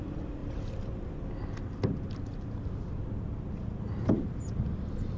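Two sharp knocks about two seconds apart as a push pole is handled on a paddleboard, over a steady low wind rumble on the microphone.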